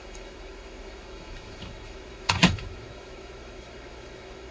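Small hand tools and wire being handled: a few faint ticks, then one sharp double click about halfway through, over a faint steady hum.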